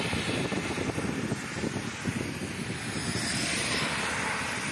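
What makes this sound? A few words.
car tyres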